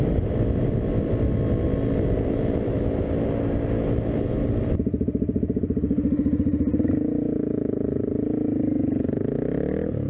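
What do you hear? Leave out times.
Suzuki DR-Z250's single-cylinder four-stroke engine running under way, heard from the rider's position with wind noise on the microphone.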